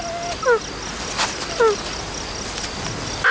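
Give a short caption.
Meerkats calling: a run of short, high, falling peeps.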